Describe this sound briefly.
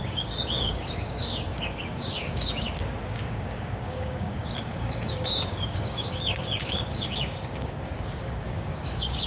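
Small birds chirping in short, high twittering clusters.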